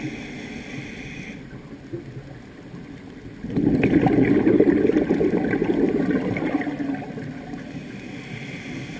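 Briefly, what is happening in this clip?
Scuba diver breathing slowly through a regulator underwater.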